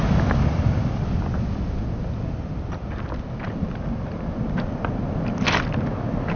Sao Vicente, rocky beach - towards the ocean
slowly approaching the ocean. beach is filled with rather big rocks. while the waves retract, rocks bounce off each other making a tense, meaty, crunchy sound similar to cracking ice. at the end i went up to close and got washed off my feet by an unexpectedly big wave